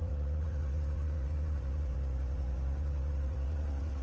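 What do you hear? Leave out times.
Bernards W1050C compact wheel loader's diesel engine running steadily.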